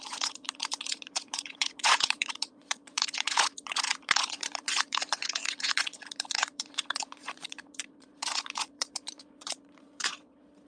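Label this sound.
plastic bag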